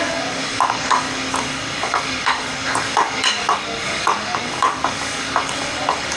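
A steel spoon stirring a crumbly mix of roasted flour and melted chocolate in a bowl. The spoon clinks and knocks against the bowl irregularly, about two times a second, with a short ring after each strike.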